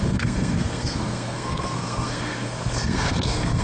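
Rustling and a few soft knocks from handling a handheld camera, near the start and again about three seconds in, over a faint steady low hum, with a few faint high chirps like birds.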